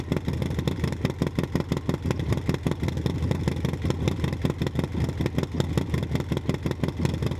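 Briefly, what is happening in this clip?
Harley-Davidson Low Rider S Milwaukee-Eight 114 V-twin, fitted with an S&S 475 cam and a Two Brothers Racing exhaust, idling with a steady, even pulse just after being started. It has a deep, low exhaust note.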